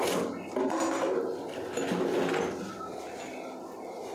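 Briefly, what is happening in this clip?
Rustling of paper and plastic wrapping and a cardboard box as new plumbing fittings are unpacked by hand.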